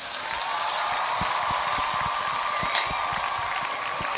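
Chopped onion and garlic sizzling in hot oil in a frying pan that is being shaken and tossed over a gas burner, the pieces rattling lightly in the pan, with a couple of sharp knocks of the pan about three seconds in and near the end.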